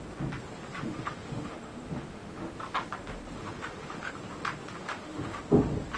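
Irregular light clicks and taps of a dog's claws on a hard floor as it walks about, with a dull thump near the end.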